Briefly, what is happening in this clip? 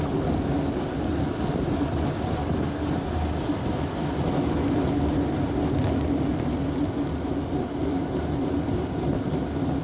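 Steady wind rush and rumble on a bike-mounted Garmin VIRB action camera's microphone while riding at road-cycling speed.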